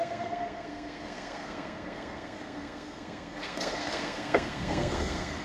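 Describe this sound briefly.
Ice hockey play heard close to the goal: a steady scraping and rumbling of skates on the ice.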